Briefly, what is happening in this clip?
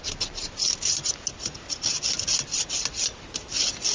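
Scraper rasping back and forth across the wires of a Bitty Big Q folding grill grate, scraping off burnt-on grease and meat residue in quick strokes.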